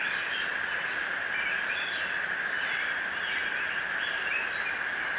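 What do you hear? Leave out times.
Woodland songbirds calling and singing, many short overlapping chirps, over a steady high-pitched hum.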